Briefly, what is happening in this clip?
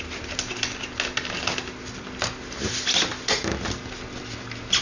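Screwdriver and small screws clicking and ticking against the plastic chassis of a Dell Latitude D420 laptop as the palm-rest screws are backed out. The clicks are irregular.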